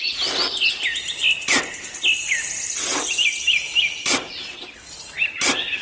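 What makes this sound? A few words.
birds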